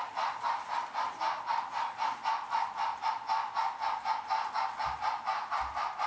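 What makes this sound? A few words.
model locomotive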